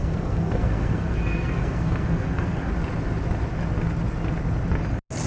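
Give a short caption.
A mobile crane's diesel engine running steadily.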